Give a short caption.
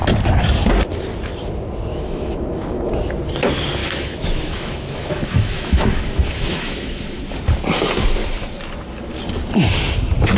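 Knocks, bumps and rustling from someone shifting and climbing around inside a Mazda5 minivan's cargo area and cabin.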